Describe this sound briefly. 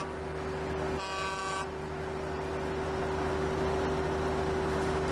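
Car horns honking in two short blasts over a steady vehicle engine drone.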